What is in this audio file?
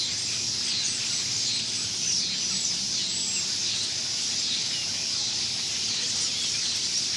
Soundscapes > Urban
AMBUrbn Late Summer Evening Chorus Cicadas Birds Insects Pedestrians Chatting Passing Vehicles Downtown Kansas City Street River Market Usi Pro AB RambleRecordings 001
This is the sound of the street outside of my apartment in Downtown Kansas City, Missouri. This was recorded on a Friday evening, around 21:00h in late August. The original intention was to capture just the birds and cicadas, but being a busy Friday night, I also caught some pedestrian chatter and vehicle traffic. My mics are a pair of Uši Pros, mounted on a stereo bar in an AB configuration on a small tripod. The mics were placed in an open window facing a parking lot and street, with a busy pedestrian path nearby. The audio was lightly processed in Logic Pro, basically just to cut the lows and very slightly boost the mid-high frequencies where the birds and cicadas were making the most noise. The weather was in the low 20s celsius, fairly humid, and overcast.
ambience, birds, chatter, cicada, cricket, evening, field-recording, insect, nature, night, pedestrians, summer, traffic